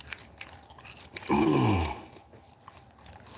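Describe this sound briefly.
A person chewing food close to the microphone, with soft wet mouth clicks.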